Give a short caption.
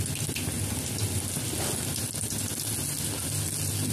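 Urad dal batter fritters (bhallas) deep-frying in hot oil: a steady sizzle with scattered crackles and pops that slowly dies down as the batter cooks.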